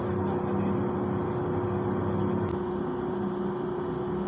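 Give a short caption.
Steady drone of running machinery in a ship's machinery space, with a few steady hum tones.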